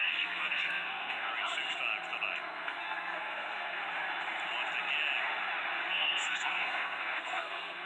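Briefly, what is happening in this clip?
A televised American football broadcast playing through a TV speaker: a steady stadium crowd roar under play-by-play commentary.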